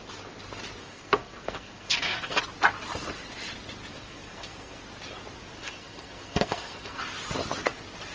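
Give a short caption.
Pages of a thick photobook being turned and handled.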